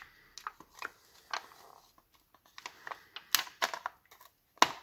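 Hands working inside an opened Microsoft Surface Pro 4: adhesive tape crinkling and tearing and small plastic clicks as the flex cables are handled, irregular, with the sharpest clicks about three and a half and just under five seconds in.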